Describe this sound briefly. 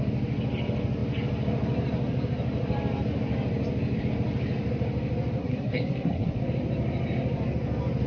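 Steady drone of a passenger boat's engine, heard first from inside the cabin.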